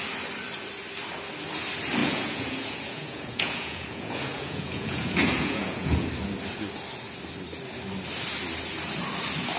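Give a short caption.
Reverberant sports-hall ambience: an indistinct murmur of voices in a large room, with a few brief knocks and thuds scattered through it.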